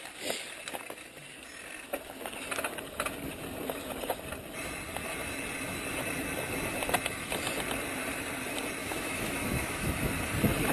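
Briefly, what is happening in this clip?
Mountain bike rolling down a dirt singletrack trail: tyre noise on the dirt with rattles and knocks from the bike over bumps.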